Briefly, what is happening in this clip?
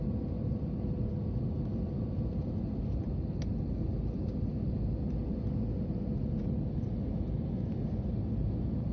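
Jet airliner cabin noise on final approach: steady engine and airflow noise with a steady engine hum.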